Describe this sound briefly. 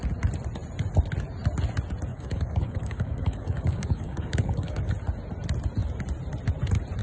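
Footballs being kicked and bouncing on artificial turf.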